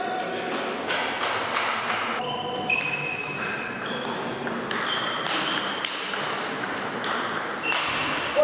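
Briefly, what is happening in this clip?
Table tennis ball clicking off the bats and table in doubles rallies, with breaks between points.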